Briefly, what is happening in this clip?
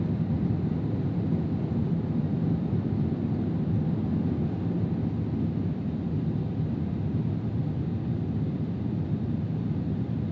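Jet airliner cabin noise during the climb after takeoff: a steady, loud roar of engines and rushing air, heard from inside the cabin by a window.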